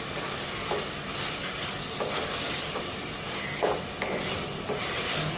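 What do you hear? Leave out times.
Coconut strips and spice paste sizzling in hot oil in a metal pan, being fried down, with a steady hiss. They are stirred with a wooden spatula that scrapes and knocks against the pan at irregular intervals.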